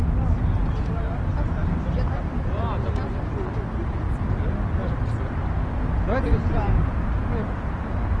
minsk, october square, live forever
Minsk, Belarus, 20 August 2009, 20:32